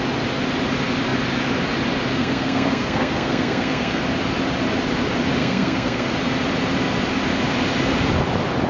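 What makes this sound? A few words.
jet engine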